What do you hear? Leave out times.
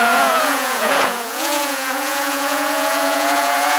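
DJI Mini 3 Pro quadcopter's motors and propellers whining steadily, close to the microphone.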